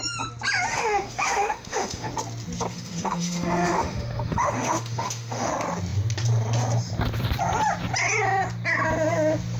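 Four-week-old Prague Ratter puppies at play, giving a continual run of short, high calls that rise and fall in pitch.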